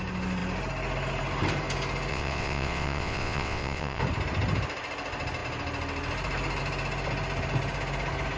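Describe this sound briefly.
Side-loading garbage truck's diesel engine running as it pulls up at kerbside wheelie bins, with scattered knocks and clunks from the truck and its lifting arm.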